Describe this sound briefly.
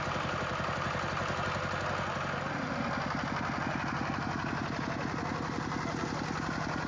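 Two-wheel walking tractor's single-cylinder diesel engine chugging steadily under load as it hauls a loaded trailer through shallow floodwater.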